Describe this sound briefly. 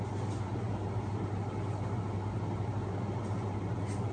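Home-built magnet engine running: its small electric motor turning a heavy flywheel and a spinning magnet rotor, a steady hum with a few faint, light clicks.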